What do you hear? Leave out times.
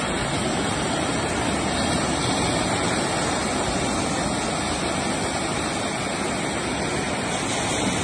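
Ocean surf breaking and washing up a sandy beach: a steady rush that swells and eases slowly.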